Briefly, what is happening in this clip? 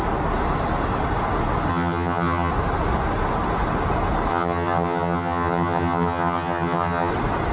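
Steady jet airliner cabin noise in flight: an Airbus A330's engines and rushing air heard from inside the cabin.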